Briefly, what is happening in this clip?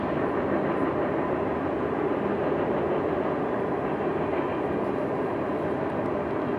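Freight train cars rolling past: a steady noise of steel wheels running on the rails.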